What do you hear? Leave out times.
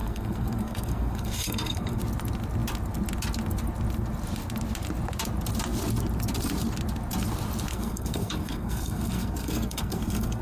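Burning wood crackling in a Pomoly Baker Oven wood stove: irregular sharp pops and snaps over a steady low rumble.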